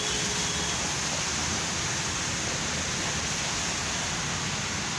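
Cars and other vehicles driving through a flooded road, tyres swishing through standing water as a steady wash of noise.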